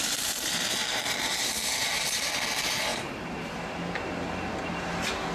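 Electric welding arc crackling steadily as a bead is laid, then cutting off suddenly a little over two and a half seconds in, leaving a faint hum and a couple of light ticks.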